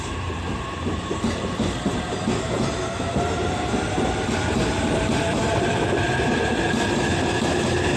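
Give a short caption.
E259-series Narita Express electric train pulling away and accelerating.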